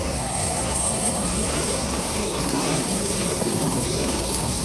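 A light single-engine helicopter running close by, hovering low over its landing pad. Its rotor beat is steady and loud, with a thin high whine above it.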